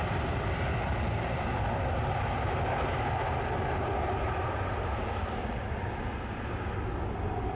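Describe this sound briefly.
Airbus A321-211's twin CFM56-5B turbofan engines spooling up to takeoff thrust.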